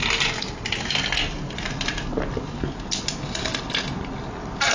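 A person drinking water from a glass tankard: faint, scattered swallowing gulps and small ticks, with a louder rush of breath near the end.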